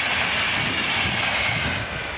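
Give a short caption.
Express passenger train passing close by at speed.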